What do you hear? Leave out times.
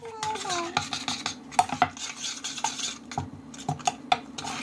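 A metal spoon stirring a thick flour-based play-dough mixture in a stainless steel saucepan, scraping and clinking against the pan's sides and bottom in quick, irregular strokes.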